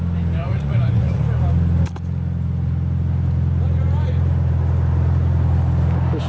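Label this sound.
car engine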